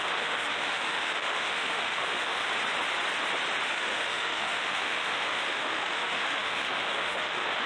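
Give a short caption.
Steady rushing wind and road noise in the cabin of a BMW E36 M3 race car at speed, with no clear engine note above it.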